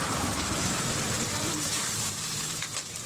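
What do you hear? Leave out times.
Food sizzling and crackling in a hot wok while a metal spatula stirs and scrapes the pan.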